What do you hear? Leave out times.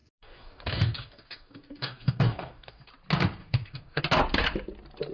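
A model skull cracking and crunching under a car tyre.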